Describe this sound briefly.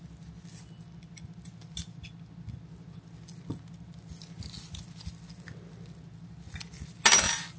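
Light clicks and taps of a SRAM Eagle GX rear derailleur's metal cage and small tools being handled.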